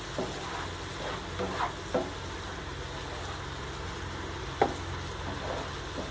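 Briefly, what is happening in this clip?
A spatula stirs a thick mashed yam masala in a nonstick kadai, giving irregular scrapes and taps against the pan over a steady low sizzle.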